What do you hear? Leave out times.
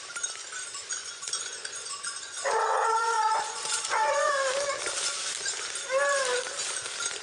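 Porcelaine hounds baying on a hare's trail.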